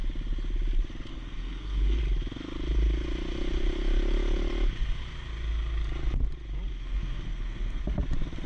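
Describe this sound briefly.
Dirt bike engine heard from on board while riding a trail.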